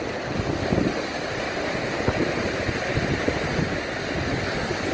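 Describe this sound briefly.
Surf from a rough, choppy sea breaking and washing up a sandy beach, a steady wash of noise, with irregular gusts of wind buffeting the microphone.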